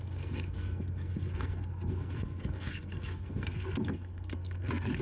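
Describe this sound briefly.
Irregular knocks, scrapes and rustling of fishing gear being handled in a plastic bait bucket.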